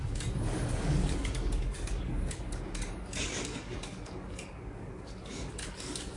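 Light, irregular ticking of a small dog's claws on a hard tile floor, over a low steady hum.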